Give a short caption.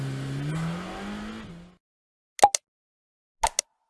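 Car engine accelerating hard.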